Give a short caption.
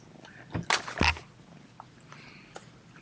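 Kittens playing close to the microphone: scattered small taps, clicks and rustles.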